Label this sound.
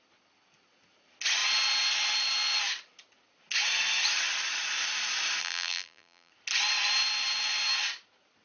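power drill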